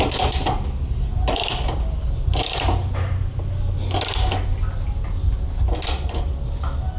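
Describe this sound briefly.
Scattered metallic clicks and clinks of bolts, hand tools and a steel motorcycle rear luggage rack being fitted, irregular.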